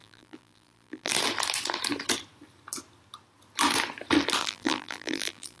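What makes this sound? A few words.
crunching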